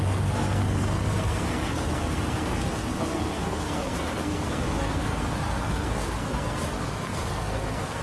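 Steady rushing outdoor noise, with a low hum under it that fades away in the first second or two.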